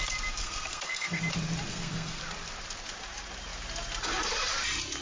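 Car ignition key clicking as it is turned, then a small hatchback's engine starting and running.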